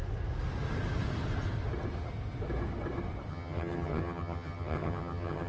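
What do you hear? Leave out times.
Electric locomotive towing unpowered new Tobu Spacia X (N100 series) cars across a steel girder railway bridge: a steady rumble with a regular clickety-clack of wheels over rail joints.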